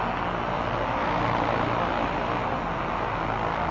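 A marching brass line making a steady rushing, airy noise instead of notes, so that the massed horns sound like a jet aircraft, with a faint low hum underneath.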